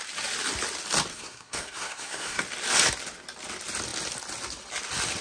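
Tissue paper crinkling and rustling as hands pull it back and crumple it away from a sneaker in a shoebox, in irregular crackles that are loudest about halfway through.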